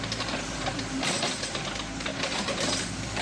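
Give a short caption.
Compact hydraulic excavator's diesel engine running steadily under load as the boom and bucket work.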